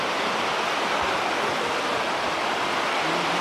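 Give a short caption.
Rushing water of a river pouring over rocks below a waterfall, a steady even rush.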